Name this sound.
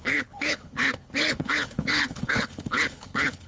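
duck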